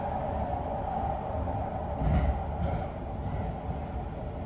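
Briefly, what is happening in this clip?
TriMet MAX light rail train running, heard from on board: a steady rumble of wheels and motors.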